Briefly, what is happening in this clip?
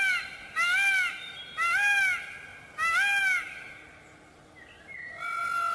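Peafowl calling.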